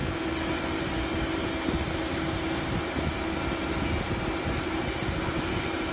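Truck-mounted mobile crane running: a steady diesel engine drone with a constant high whine held over it.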